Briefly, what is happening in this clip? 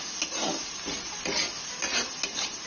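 Masala frying in oil with a steady sizzle while it is stirred.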